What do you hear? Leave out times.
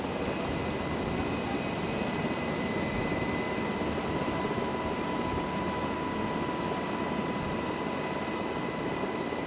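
UH-60 Black Hawk helicopter running close by: a steady rush of rotor and turbine noise.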